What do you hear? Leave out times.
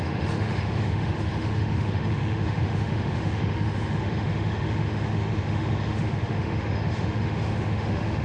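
Cummins ISL9 diesel engine of a NABI 416.15 city bus heard from the rear seats.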